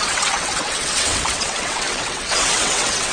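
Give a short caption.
Water sloshing and splashing as African buffalo wade and drink at a waterhole.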